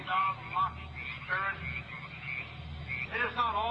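A distant man's voice slowly declaiming ceremonial lines, muffled and indistinct, in drawn-out phrases over a steady low hum.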